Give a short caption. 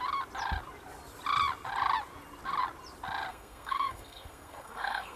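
Domestic fowl calling outdoors in a run of short, repeated calls.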